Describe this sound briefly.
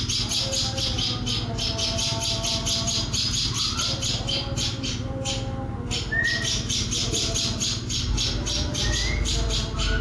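A small caged songbird chattering.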